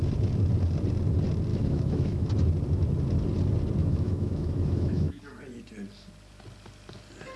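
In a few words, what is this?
vehicle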